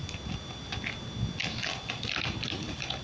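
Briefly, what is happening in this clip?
Fingertips patting dough flat on a thin plastic sheet, the plastic giving faint, scattered crinkles and clicks in a few short clusters.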